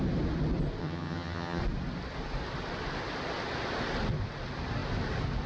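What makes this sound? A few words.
thunderstorm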